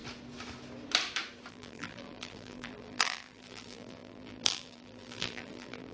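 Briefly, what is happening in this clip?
Plastic snap clips of a Dell Inspiron 15's palmrest cracking loose one after another as the top case is pried off the chassis.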